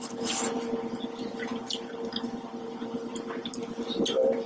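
Close-up chewing and wet mouth sounds of someone eating lobster meat: irregular small clicks and smacks, with a louder wet smack about four seconds in.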